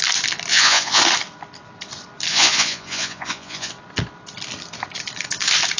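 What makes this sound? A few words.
pack wrapper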